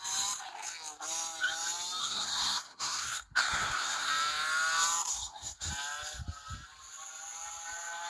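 BMW E46 3 Series race car's engine revving hard on and off, its pitch rising and falling with one long climbing rev about halfway through, as the rear tyres spin. Tyre noise runs underneath, and a few dull thumps come just after the big rev.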